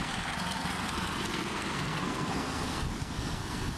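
Ride-on miniature steam locomotive and its passenger car passing close by on the track: a steady rushing noise over a low rumble of wheels on rail, easing off about three seconds in as it moves away.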